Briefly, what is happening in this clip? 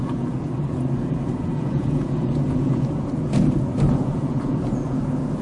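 A car driving slowly, its engine and tyres making a steady low hum.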